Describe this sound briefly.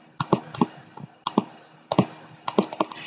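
Stylus tip tapping and clicking on a tablet screen while handwriting a word: a string of irregular sharp clicks.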